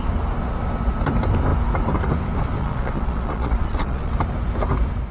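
Steering-mechanism bracket being handled and fitted onto its mounting bolts in a fiberglass boat console by hand: one sharp click about a second in and a few lighter clicks near the end, over a steady low rumble.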